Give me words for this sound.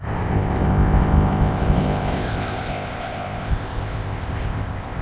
Sound effects > Vehicles
A bus passes by
bus, Passing, bus-stop